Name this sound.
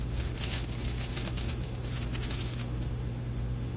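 tortoise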